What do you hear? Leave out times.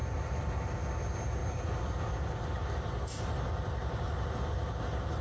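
Norfolk Southern GE diesel locomotives at the head of a freight train running at low speed.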